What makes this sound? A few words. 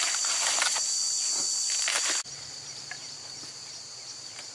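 corn husks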